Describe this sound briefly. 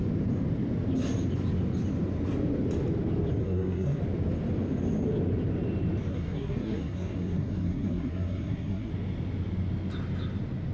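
A Mirage 2000 fighter's single jet engine rumbling as it goes away after a low pass, the deep roar slowly dying down.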